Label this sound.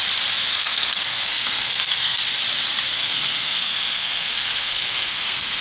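model train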